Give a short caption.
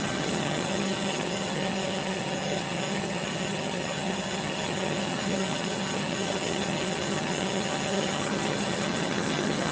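Radio-controlled model airplane's motor and propeller running at a steady pitch, heard from a camera on board the plane.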